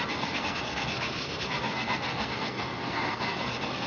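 Brown coloured pencil shading on paper: a steady run of quick, short scratchy strokes of the pencil lead rubbing across the sheet.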